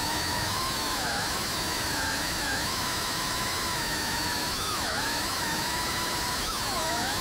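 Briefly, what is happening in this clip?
FPV quadcopter's brushless motors and propellers whining loudly and steadily, the pitch dipping and climbing again and again as the throttle changes, heard close up from the camera on the drone.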